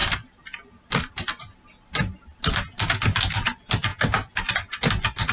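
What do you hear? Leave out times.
Computer keyboard typing: quick runs of keystrokes broken by brief pauses between words.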